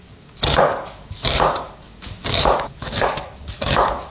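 A knife chopping on a cutting board: about six sharp strokes, unevenly spaced roughly a second apart.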